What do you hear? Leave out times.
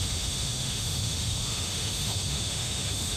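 Summer forest ambience: insects in the trees keep up a steady high hiss over a low rumble.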